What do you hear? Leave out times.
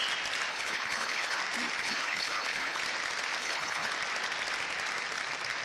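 Audience applause in a large hall, sustained and loud.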